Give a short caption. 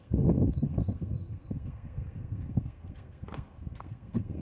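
Tennis rally on a clay court.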